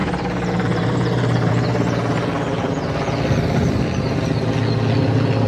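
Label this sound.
engine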